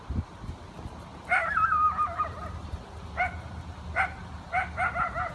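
Mallard hen giving short, repeated calls as she leads her ducklings, with one longer wavering call about one and a half seconds in and a quick run of about five calls around four and a half seconds in. Low rustling and handling noise underneath, louder near the end.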